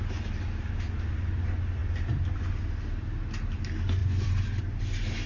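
A wooden spatula stirs and scrapes thick maja blanca pudding in a metal pan, making short soft scrapes that come more often a few seconds in. Under it runs a steady low hum.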